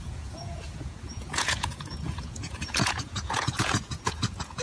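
Scattered sharp clicks and rustles over a low rumble. The loudest click comes about one and a half seconds in, and a quick cluster follows around three to four seconds. There are a few brief faint chirps.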